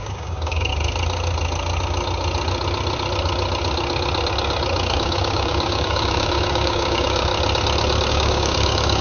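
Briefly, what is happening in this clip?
A Belarus 510 tractor's diesel engine running steadily as it pulls a potato planter through the field.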